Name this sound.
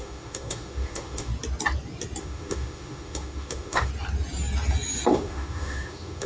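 stylus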